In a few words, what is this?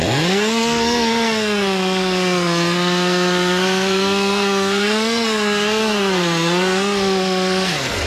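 chainsaw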